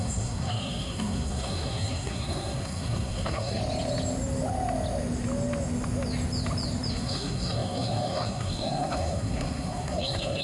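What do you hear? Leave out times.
Birds calling: a continuous run of short, low, repeated notes.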